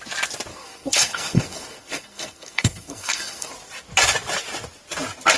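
A hand hoe striking and digging into packed dirt, several irregular chopping strikes with scraping of soil in between.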